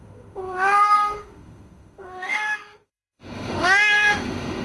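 Black-and-white domestic cat meowing three times, short drawn-out calls about a second apart, the third the loudest.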